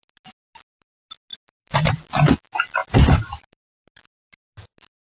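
A quick run of sharp clicks and taps from a computer mouse and keyboard, starting about two seconds in and lasting about a second and a half, with near silence around it.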